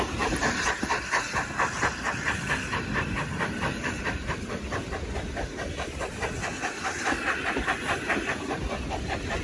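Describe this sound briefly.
Steam locomotive running at speed, heard from a carriage in the train behind it: a fast, even chuffing from the exhaust mixed with the rumble and clatter of the carriage wheels on the track and rushing air.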